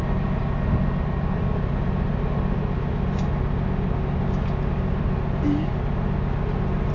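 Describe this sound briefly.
Heavy wrecker's diesel engine idling steadily, with a few faint clinks of chain and rigging being handled.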